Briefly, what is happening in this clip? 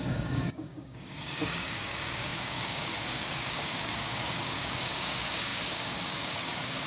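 Hot sugar syrup poured into wheat flour roasting in ghee in a kadai, sizzling and hissing steadily as it hits the hot fat.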